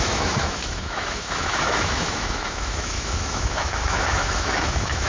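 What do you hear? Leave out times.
Wind buffeting the microphone with a steady low rumble, with the hiss and scrape of skis sliding over packed snow while skiing downhill.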